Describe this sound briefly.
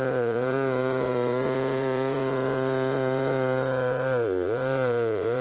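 Vintage McCulloch 10-10-series two-stroke chainsaw with a 20-inch bar and full-comp chain, cutting through a log at full throttle. The pitch dips each time the chain bogs in the wood.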